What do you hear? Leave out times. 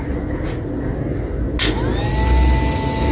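A rocker switch clicks on and a small DC hobby motor spins up to a steady high whine, turning a cardstock blade in a plastic cup.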